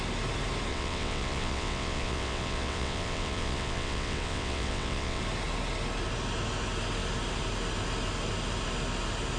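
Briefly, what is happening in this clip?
Helicopter in flight heard from inside the cabin: a loud, steady drone of engine and rotor over a low rumble, with a few steady whining tones.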